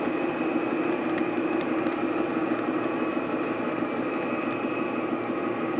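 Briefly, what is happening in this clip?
O scale model freight train running on its track: a steady rumble and hum of wheels on rail and motors.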